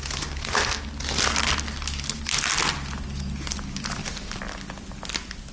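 Paper rustling and crinkling in a few short bursts as sheets are handled, the loudest about half a second in and about two and a half seconds in, over a low steady hum.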